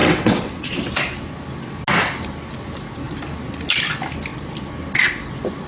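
Eggshells cracking as eggs are broken by hand into a bowl: a handful of sharp cracks and small clicks of shell, the loudest about two seconds in.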